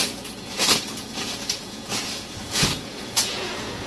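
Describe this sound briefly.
Intermittent soft rustling and crinkling with light taps as ingredients and containers are handled at the kitchen counter.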